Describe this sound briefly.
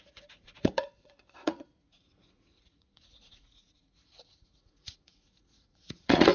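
Cardboard box and paper being handled: rustling and scraping in irregular spells, broken by sharp clicks and light metallic clinks as a tin canister and small metal parts are opened and set down on a table.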